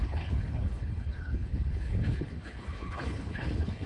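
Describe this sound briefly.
Freight train of tank cars and covered hopper cars rolling past, a steady rumble of wheels on rail.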